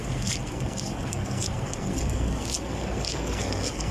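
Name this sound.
footsteps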